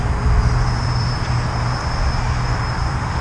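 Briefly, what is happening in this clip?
E-flite F-4 Phantom II electric ducted-fan RC jet in flight, its high whine gliding up and down in pitch as it passes.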